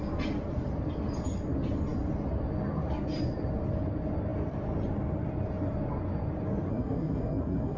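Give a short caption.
MTR M-Train electric metro train running underground, heard from inside the carriage: a loud, steady rumble of wheels on rail with a steady hum.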